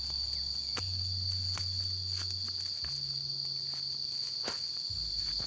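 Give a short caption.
A steady high-pitched insect drone, with footsteps and scattered clicks on a stony dirt path and a low rumble underneath.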